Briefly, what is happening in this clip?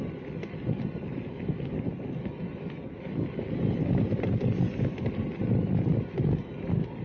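Electric mountain bike being ridden over a rough trail: an uneven rumble from the tyres and ground, with scattered clicks and rattles.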